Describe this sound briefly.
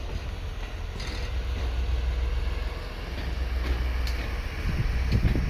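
JR East GV-E400-series diesel-electric railcars passing slowly close by: engine and drive running, with wheels rolling on the rails.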